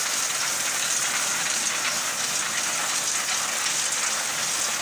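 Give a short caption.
Tractor-mounted ABS wheat reaper cutting standing wheat.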